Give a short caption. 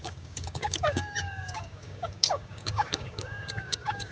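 Grey francolin foraging on dry soil: many faint, light clicks and scratches as it pecks and steps over the clods.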